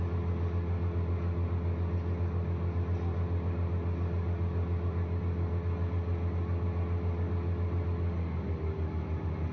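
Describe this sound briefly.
Wood chipper engine running steadily with no wood being fed.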